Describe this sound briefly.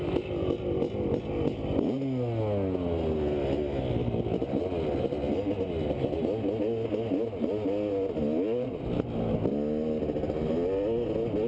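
Honda CR500's two-stroke single-cylinder engine, ridden hard: it revs up and pulls through the gears, the pitch climbing and dropping back with each shift over and over.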